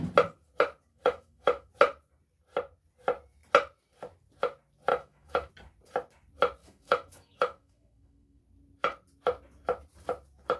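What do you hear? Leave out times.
Kitchen knife chopping food on a wooden cutting board.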